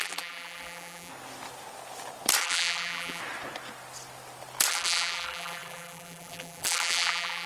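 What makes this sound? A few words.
rifle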